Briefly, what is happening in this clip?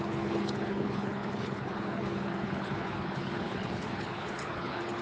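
Footsteps on the wooden planks of a footbridge.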